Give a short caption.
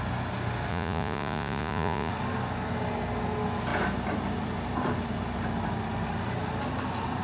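Diesel engines of a Hitachi excavator and a six-wheel dump truck running steadily, the excavator's engine pitch shifting a little as it digs and swings a load of soil.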